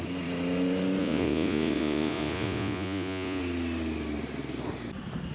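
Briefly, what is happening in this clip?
Motorcycle engine heard from the rider's seat, its revs rising and falling slowly as it rides.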